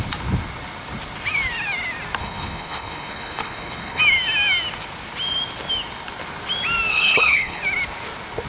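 A buzzard calling several times, high mewing cries that slide down in pitch, mixed with shorter level whistles a second or two apart. A few low thumps of wind or handling fall near the start and near the end.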